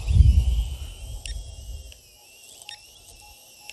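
Wind buffeting the microphone, loudest in the first second and a half, over a faint high whine that wavers in pitch: the Syma X25PRO quadcopter's small brushed motors spinning at low throttle on the ground before lift-off.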